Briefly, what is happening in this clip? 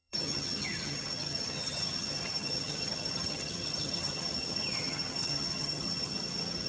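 Steady outdoor background noise.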